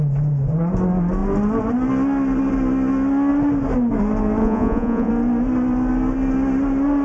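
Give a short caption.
Honda Civic Type R's 2.0-litre K20A four-cylinder engine heard from inside the cabin, revving hard at rally pace. Its pitch rises and falls over and over with gear changes and lifts.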